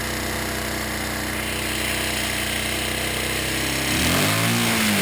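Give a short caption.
Kymco MXer 150 quad's single-cylinder four-stroke engine held at raised revs under throttle.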